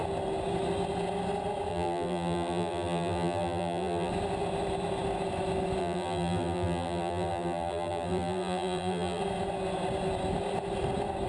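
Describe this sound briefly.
DJI Phantom quadcopter's motors and propellers whining steadily in flight, recorded close up on the drone itself; the pitch wavers slightly as the motors adjust.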